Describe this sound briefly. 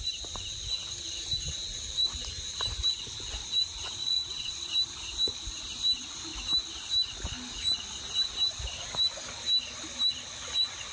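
Night insects chirping steadily in a high pitch.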